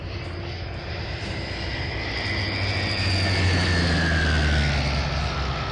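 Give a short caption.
Pulsar experimental light aircraft making a low pass.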